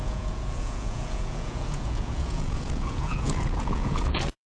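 Police patrol car driving: steady engine and road rumble heard from inside the cabin. The sound cuts out completely for about half a second near the end.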